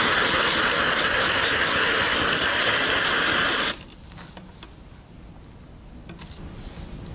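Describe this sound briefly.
Steel-wire brush scrubbing loosened rust off a pitted steel knife blade: about seven separate strokes.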